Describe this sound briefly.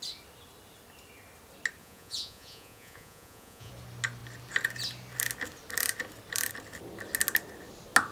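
Hand-tool work on metal mower parts.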